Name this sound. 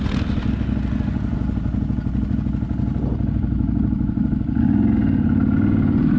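ATV engine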